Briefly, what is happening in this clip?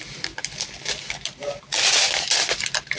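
Small clear plastic bags of diamond painting drills crinkling as they are handled, in irregular bursts.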